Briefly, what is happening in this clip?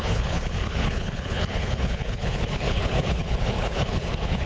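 Inside an R160 New York City subway car running between stations on elevated track: a steady loud rumble and rattle of the wheels on the rails and the car body.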